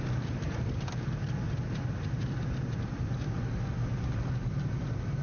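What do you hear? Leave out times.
Twin piston engines of a Cessna 320 Skyknight heard from inside the cabin, a steady drone.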